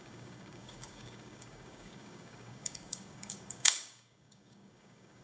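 Lightning double-edge out-the-front switchblade retracting its blade into the handle with one loud, sharp metallic snap about three and a half seconds in. A few lighter clicks and taps from the knife being handled come before it.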